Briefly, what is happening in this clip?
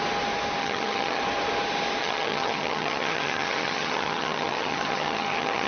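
Jet airliner engines running steadily: an even rushing noise with a single steady whine.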